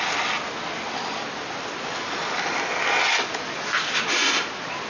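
A plastic card scraping softly across wet acrylic paint on a canvas for about a second. Near the end come two short rustles of the card being handled.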